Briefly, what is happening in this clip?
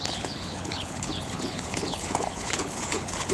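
Hoofbeats of a ridden dressage horse moving over a sand arena, soft and muffled, with birds chirping in quick, repeated high notes.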